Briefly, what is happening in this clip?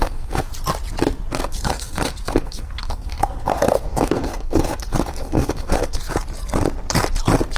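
A person crunching and chewing buckwheat ice and frost ice.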